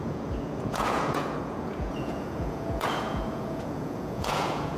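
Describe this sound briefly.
Badminton rackets striking shuttlecocks over and over in a multi-shuttle drill: sharp hits with a short echo.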